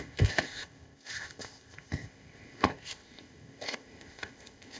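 Trading cards being handled on a tabletop: a few sharp taps and light card rustles, two taps near the start and a louder one about three seconds in, over a faint low hum.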